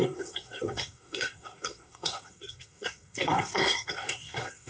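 Wooden saag masher (ghotna) knocking and scraping against a metal pot as thick mustard-greens saag, thickened with a wheat-flour slurry, is mashed over the heat. Irregular knocks come about two a second, a little louder a bit past three seconds in.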